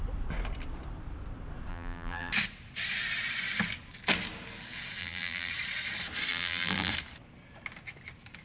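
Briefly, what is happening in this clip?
Small plastic clicks and rattles from steering-wheel airbag connectors and wiring being handled.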